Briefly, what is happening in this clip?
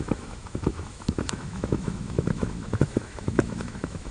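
Hoofbeats of a Thoroughbred gelding cantering on sand arena footing: a quick, uneven run of short, dull thuds.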